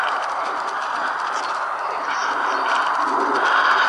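Birds calling over a steady, even hiss, with a low cooing call a little after three seconds in.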